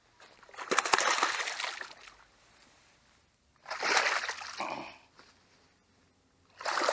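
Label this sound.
fish splash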